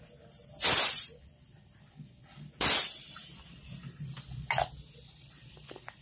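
Pressurised gas from a running refrigerator compressor hissing out through a refrigeration manifold gauge set in two short loud bursts about two seconds apart, then a briefer one, with a few light clicks near the end. A faint steady low hum sits underneath.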